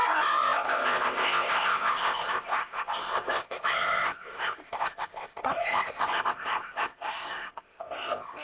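High-pitched laughter in short 'ha' bursts, dense and overlapping at first, then thinning into scattered giggles that fade away near the end.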